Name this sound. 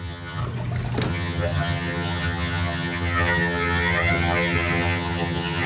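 pond waterfall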